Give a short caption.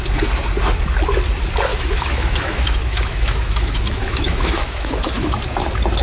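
Lake water splashing and lapping as a large dog swims and wades through the shallows, with many small irregular splashes over a steady low rumble.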